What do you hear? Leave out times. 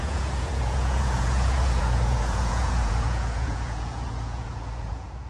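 A road vehicle passing by.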